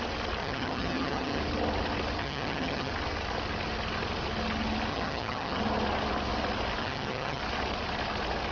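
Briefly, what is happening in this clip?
Water gushing steadily from a garden hose and splashing onto the ground, with a faint low hum beneath it.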